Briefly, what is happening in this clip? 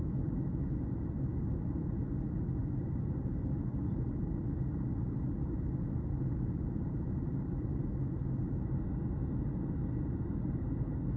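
Steady cabin noise inside a Boeing 737 MAX 8 in flight, heard at a window seat by the wing: a loud, even rush of airflow and engine drone from its CFM LEAP-1B turbofans.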